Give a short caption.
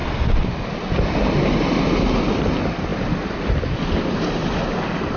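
Sea surf washing and foaming over a rocky reef flat, with wind buffeting the microphone.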